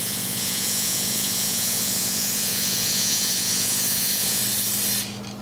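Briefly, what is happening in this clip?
Aerosol spray cleaner hissing through its straw onto a chainsaw carburetor, flushing its parts and passages. A few quick short squirts come first.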